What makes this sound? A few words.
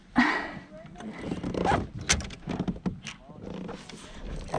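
human voice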